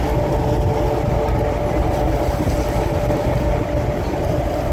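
A large TT-Line passenger ferry's engines running as it passes, a steady hum over a low rumble, with wind buffeting the microphone.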